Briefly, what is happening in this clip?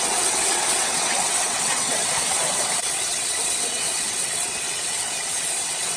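Horizontal band sawmill cutting lengthwise through a large log: a steady hiss of the band blade in the wood over the running machine.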